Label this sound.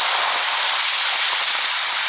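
rain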